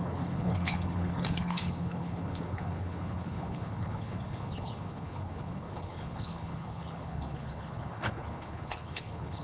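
An engine running steadily at low level, with a few sharp metallic clinks about a second in and twice near the end, and birds chirping.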